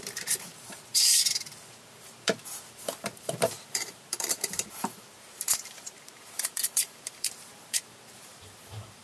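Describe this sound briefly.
Metal airgun parts being handled and fitted together: scattered clicks, taps and knocks.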